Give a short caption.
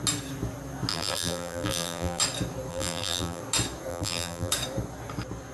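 A metal spoon clinking and scraping against a plate in a run of irregular light taps, as ingredients are scooped off into a bowl of flour.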